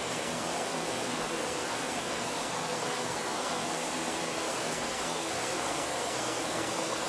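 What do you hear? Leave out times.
Water-damage drying equipment, axial air movers and other blower units, running together: a steady rushing of fan air with a faint hum under it.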